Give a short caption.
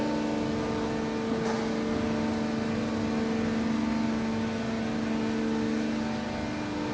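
Injection moulding machine running: a steady mechanical hum of several held tones over a rushing background, with a few short sharp clicks or knocks along the way.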